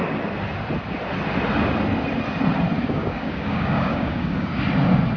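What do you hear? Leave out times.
Boeing C-17 Globemaster III climbing out after takeoff, its four Pratt & Whitney F117 turbofan engines making loud, continuous jet noise.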